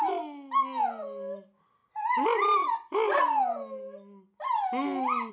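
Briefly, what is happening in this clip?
Dog howling over and over.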